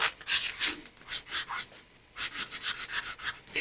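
A red felt-tip marker colouring on tracing paper, heard faintly as short scratchy strokes. A few come scattered at first, then it breaks into a quick run of back-and-forth strokes in the second half.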